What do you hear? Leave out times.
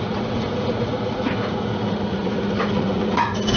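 A click.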